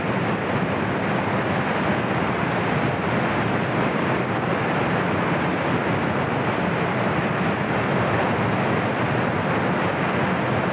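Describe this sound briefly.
Cumbre Vieja volcano erupting: a steady, even rushing noise with no separate blasts.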